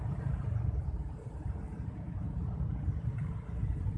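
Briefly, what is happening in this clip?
Mixed road traffic passing close by: motorcycles, cars and trucks, with a steady engine and tyre rumble that swells and fades as vehicles go past.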